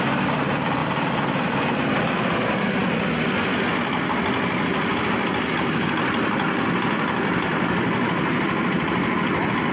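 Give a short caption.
Small 8 PK single-cylinder diesel engine running steadily and driving a belt-driven peanut shelling machine under load, with the machine's rattle mixed into the engine noise.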